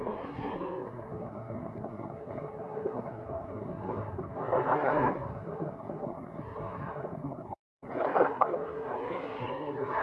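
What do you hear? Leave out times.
Looped underwater-style water ambience.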